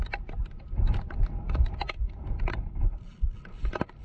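Spinning reel's drag clicking in irregular spurts, several clicks a second, as a hooked giant trevally pulls line off against it, over a steady low rumble of wind on the microphone.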